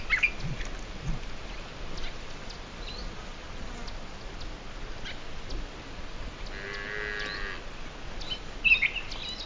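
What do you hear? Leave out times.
Wild birds calling in the bush: scattered short chirps and whistles.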